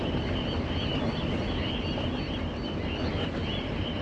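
Vehicle driving slowly along a rough dirt track, a steady low rumble of tyres and wind, with a continuous high-pitched chirping running behind it.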